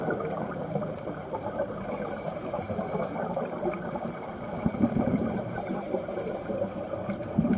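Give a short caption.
Scuba diver breathing through a regulator, heard underwater.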